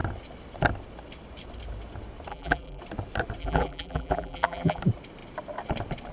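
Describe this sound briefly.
Underwater background heard through a camera housing: a faint steady crackle with scattered clicks.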